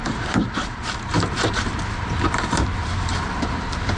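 Flathead screwdriver prying open a plastic push-pin clip in a pickup's fender liner: small scraping and ticking, with a sharp click about half a second in and another a little before three seconds, over a low steady rumble.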